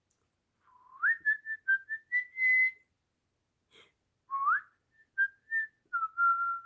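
A person whistling two short phrases of pure notes. Each opens with a quick upward slide, and the second ends on a longer held note.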